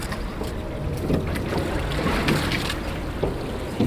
Taplow. Bridge over the Thames. - Taplow. Bridge over the Thames
Rowers on the River Thames passing under the railway bridge (The brick bridge was designed by Isambard Kingdom Brunel and is commonly referred to as 'The Sounding Arch' due to its' distinctive echo).